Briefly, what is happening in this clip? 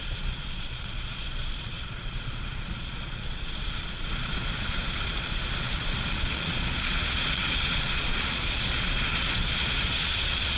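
Wind rushing over the microphone of a camera on a moving motorcycle, with the bike's engine and road noise running underneath at a steady cruising speed.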